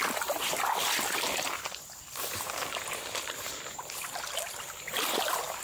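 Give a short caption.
Footsteps wading through shallow swamp water and tall grass.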